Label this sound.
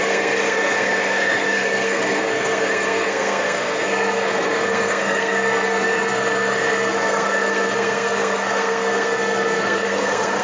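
meat grinder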